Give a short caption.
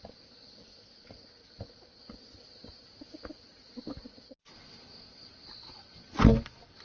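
Steady high-pitched insect chirring, with a few faint ticks.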